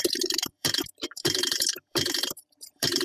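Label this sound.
sewing machine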